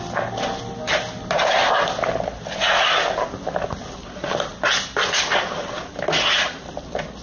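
Spatula stirring a wet filling of canned sardines and chopped vegetables in a plastic bowl: a series of short scraping strokes, irregularly spaced.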